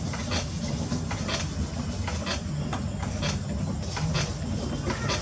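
Wet clay rubbing under a potter's hands as the jar's neck turns on a potter's wheel, giving soft swishes one to two a second over the wheel's steady low hum.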